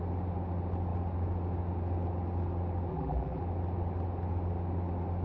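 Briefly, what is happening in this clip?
Single-engine piston airplane's engine and propeller droning steadily inside the cabin, a deep, even hum that holds its pitch.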